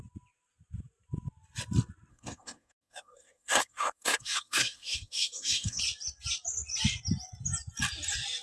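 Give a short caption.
A silver carp being scaled and cut against a fixed upright bonti blade, in quick runs of rasping scraping strokes.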